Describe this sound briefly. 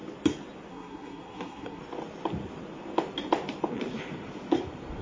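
Scattered sharp clicks and taps of a screwdriver and metal parts as screws are fitted into the metal swivel plate under a bar stool seat.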